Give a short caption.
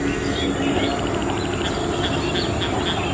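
Birds chirping in short scattered calls over a low, steady background rumble.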